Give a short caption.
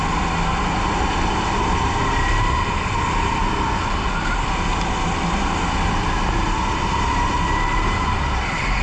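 Racing kart driven hard around an indoor track, heard from onboard: a steady low rumble with a high pitched note that rises and falls with speed through the corners and straights.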